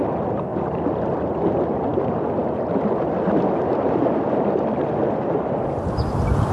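River water gurgling and lapping, an unsteady flicker of small splashes. About six seconds in, a brighter rushing hiss joins it and the sound grows a little louder.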